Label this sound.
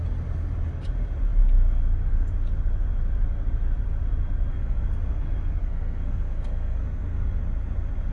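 car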